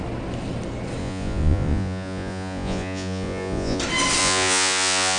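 Claw machine in play: a steady mechanical hum with a knock about one and a half seconds in. From about three and a half seconds in, a rushing hiss joins it.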